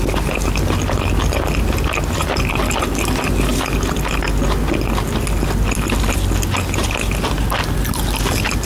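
Close-miked biting and chewing of battered fried fish. The crisp batter crunches in a steady run of small crackles.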